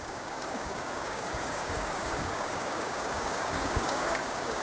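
A mountain stream rushing steadily, growing slightly louder toward the end.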